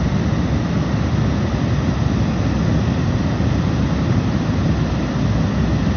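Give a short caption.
Water pouring over a weir: a steady, unbroken rushing sound.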